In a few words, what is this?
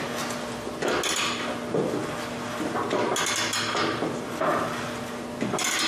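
tractor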